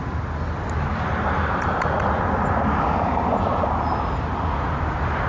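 Steady low rumble of open-air background noise, with a few faint, short, high chirps and a couple of sharp clicks about one and a half seconds in.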